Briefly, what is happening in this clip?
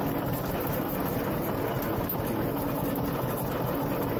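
Tractor engine running steadily while towing a loaded manure spreader.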